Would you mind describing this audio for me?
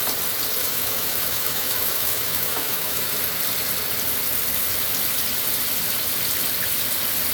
Sound effects > Objects / House appliances
Shower Running (no reverb)
Shower running in a bathroom.
bathroom, drip, plumbing, running, shower, water